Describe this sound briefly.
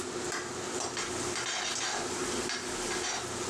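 A spatula stirring and scraping in a steel kadhai of frying onions, with frequent metallic clinks and knocks against the pan, over a steady hum.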